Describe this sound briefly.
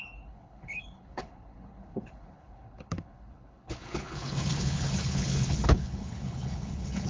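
LG top-loading washing machine control panel beeping as its buttons are pressed: a series of short beeps, a few held longer.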